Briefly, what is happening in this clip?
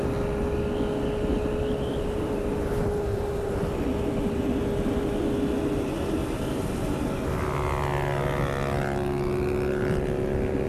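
Motorcycle engine running at a steady cruising speed, heard from the rider's own bike with wind rushing over the microphone.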